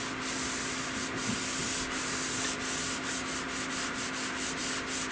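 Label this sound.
hand rubbing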